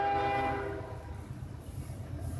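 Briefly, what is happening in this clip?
A CSX freight train's diesel locomotive approaches with its engine rumble growing steadily louder.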